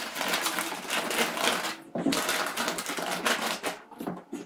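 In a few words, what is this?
paper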